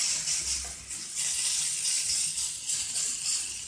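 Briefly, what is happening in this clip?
Yakitori skewers sizzling as they pan-fry in a frying pan.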